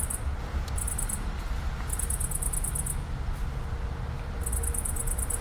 poplar woods, river Drava areas, Maribor - early autumn cicada
dry poplar leaves and branches, cicada on acacia tree
2 September 2013, ~19:00